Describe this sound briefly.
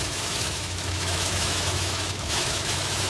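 Heavy rain drumming on a pickup truck's windshield and body, heard from inside the cab over the low steady drone of the truck driving.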